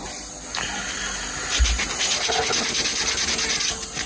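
Hand sanding of a small plastic model-kit part with a sheet of sandpaper: a faint run of quick back-and-forth rubbing strokes that starts about two seconds in and stops near the end.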